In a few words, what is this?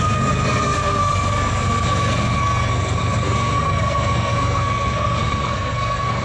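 freight train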